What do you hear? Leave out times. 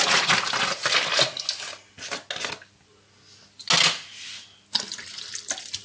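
Soy milk being drizzled over shredded cabbage in a baking tray, splashing and crackling unevenly as it lands on the vegetables, with a short pause.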